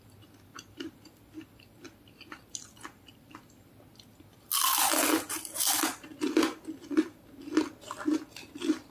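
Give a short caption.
A person chewing crunchy food.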